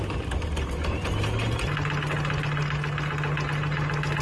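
Maxwell 3500 electric anchor windlass paying out chain, the motor hum rising in pitch over the first two seconds and then running steady. The chain links clatter rapidly and evenly over the gypsy and the bow roller.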